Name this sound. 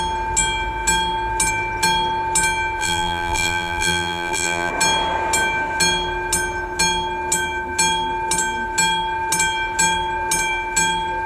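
crossing bell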